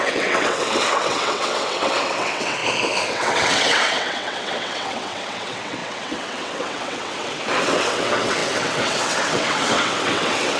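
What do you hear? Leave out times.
Small rocky forest stream cascading over stones.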